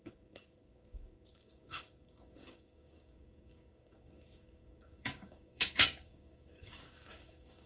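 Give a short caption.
Close-up eating sounds: a person chewing and biting crunchy toast, with scattered small crackles and clicks.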